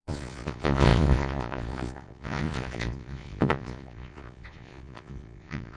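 Steel cattle squeeze chute clanking and banging as a cow is held in its head gate, with sharp metal knocks about a second and three and a half seconds in and a faint steady hum underneath in the second half.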